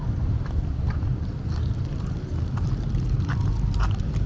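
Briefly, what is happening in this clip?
Outdoor street ambience.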